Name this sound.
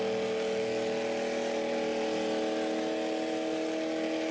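tractor engine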